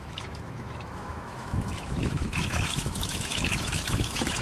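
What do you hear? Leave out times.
Engine oil draining in a steady stream from a Toyota Corolla's oil pan drain hole and splashing into a catch pan lined with a plastic trash bag.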